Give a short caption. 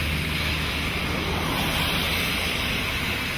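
Cars driving past on a flooded, rain-wet road, their tyres hissing through the water and their engines humming as they pass.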